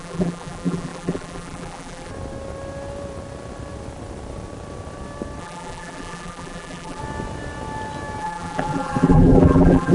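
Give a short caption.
Electric pusher motor and 6x5.5 APC propeller of an RC foam jet whining as the plane flies.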